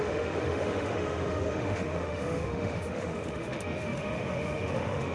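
Case TR340 compact track loader's diesel engine running steadily, with the Kubota SC4072 hydraulic brush cutter attached.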